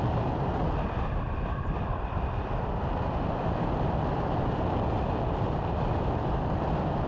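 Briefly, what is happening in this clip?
Wind rushing over the camera microphone during paraglider flight: a loud, steady rumble that dips briefly a few times.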